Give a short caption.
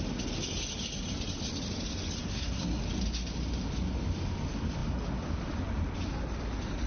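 A Hyundai Rotem-built MTR R-train, a nine-car electric multiple unit, passing on a viaduct overhead.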